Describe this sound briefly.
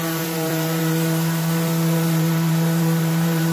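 Milwaukee random orbital sander running steadily on a bare wooden stool seat: a loud, even motor hum over the hiss of the pad on the wood.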